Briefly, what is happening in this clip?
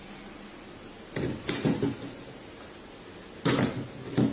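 A frying pan scraping and rattling on a tabletop as it spins when a cat bats it, in several short bursts.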